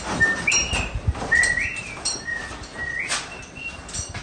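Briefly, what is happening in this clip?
A series of clear whistled notes, some sliding up into pitch.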